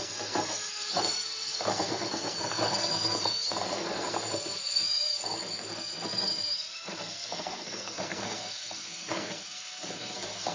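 Cordless drill spinning a paddle mixer through quick-set drywall joint compound in a metal mud pan. The drill's high motor whine steps slightly up and down in pitch as the trigger is worked, over irregular scraping and churning from the paddle in the mud and against the pan.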